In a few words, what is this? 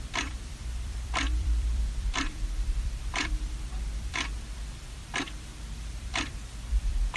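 clock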